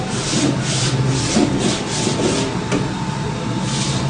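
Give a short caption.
A large bare wooden subwoofer box being hand-sanded with a sanding sponge: quick back-and-forth rasping strokes in long runs, with two short pauses.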